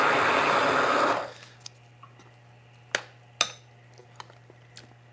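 Handheld immersion blender running in a glass measuring cup of green tahini sauce, cutting off a little under one and a half seconds in. A few faint clicks follow.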